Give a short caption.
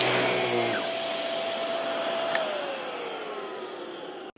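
Shark upright vacuum cleaner running over shag carpet.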